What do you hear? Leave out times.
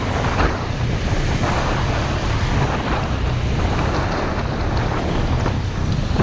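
Wind buffeting the microphone of a moving Honda PCX 125 scooter's rider, over the low steady hum of the scooter's single-cylinder engine.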